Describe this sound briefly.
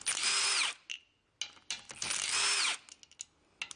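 Cordless drill with a socket spinning 10 mm bolts out of a manual gearbox's shift cover plate in three short runs, each winding down as it stops. Light metallic clicks and taps come between the runs.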